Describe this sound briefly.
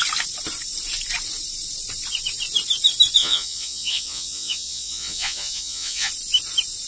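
Domestic duckling peeping in quick runs of short high calls while splashing in shallow water in a sink.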